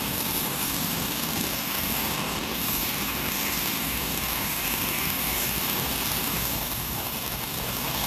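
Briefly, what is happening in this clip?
Homemade band sawmill running steadily, its blade cutting lengthwise through a teak log, with a constant machine drone.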